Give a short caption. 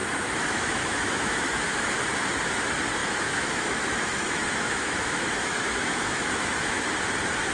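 Creek water rushing over a shallow rocky riffle: a steady, even rush with no change.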